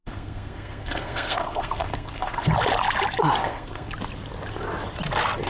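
After a brief dead gap, faint water splashing and dripping beside a small boat as a rope is worked around a large fish at the surface, with a sharp knock about two and a half seconds in.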